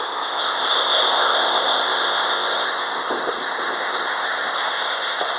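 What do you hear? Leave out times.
Surf washing on a sandy beach.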